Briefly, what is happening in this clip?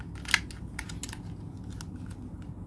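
Plastic clicks and rattles as AA batteries are fitted into the battery compartment of a small plastic ear-wax vacuum cleaner.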